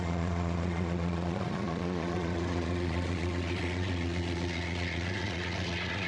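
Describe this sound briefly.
Amtrak GE Genesis P32AC-DM diesel locomotive pulling away from a stop.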